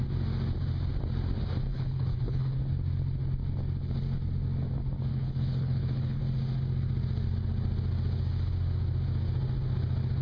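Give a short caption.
Jet boat's engine running steadily at speed as a strong, even low drone, with the rush of water and spray along the hull and wind on the microphone.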